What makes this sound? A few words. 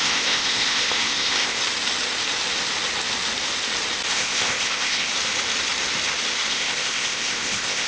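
waterfall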